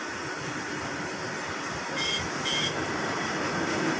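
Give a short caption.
Freight train's loaded open box wagons rolling past close by, a steady heavy rumble and clatter of steel wheels on the rails.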